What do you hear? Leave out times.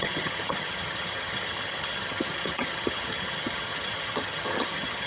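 Irregular wooden knocks and clatter of firewood or camp gear being handled and chopped, with three sharp strikes standing out among quieter handling sounds.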